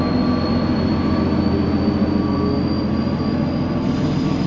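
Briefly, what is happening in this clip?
A ČD Class 754 'Goggle' diesel locomotive, with its turbocharged six-cylinder ČKD engine, working hard as it pulls a passenger train away from a station.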